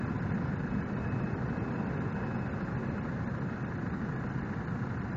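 Distant rumble of a CRJ-200 regional jet's twin General Electric CF34 turbofans as it climbs away after takeoff, steady and slowly fading.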